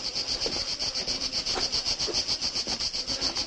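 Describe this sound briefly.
Cicadas buzzing in a steady, high, fast-pulsing drone, with scattered sharp clicks.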